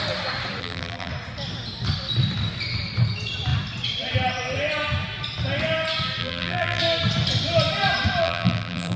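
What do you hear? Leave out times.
Live sound of a basketball game in a gym: a ball bouncing on the hardwood floor and players and spectators calling out, echoing in the hall.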